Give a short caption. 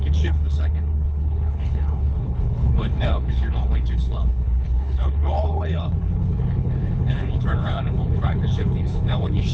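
LS1 V8 of a swapped BMW E36, heard from inside the cabin, running at low revs with a steady deep drone.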